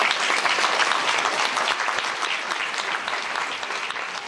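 Audience applauding in a banquet hall, the clapping slowly dying down.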